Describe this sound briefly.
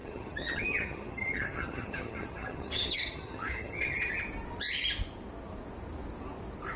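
Caged cockatiels chirping and calling.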